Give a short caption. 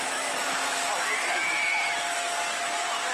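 Steady rushing of wind on the microphone high up on a Ferris wheel, mixed with indistinct far-off voices from the amusement rides below.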